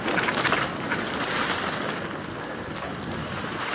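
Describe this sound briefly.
Mountain bike rolling fast down an icy, rutted lane: a steady rush of wind on the microphone and tyre noise, with scattered small rattles and crunches.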